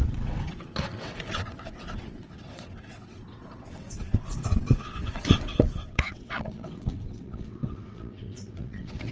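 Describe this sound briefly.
Irregular knocks, bumps and rustles from a wooden finch nest box being handled and opened, its lid lifted by hand.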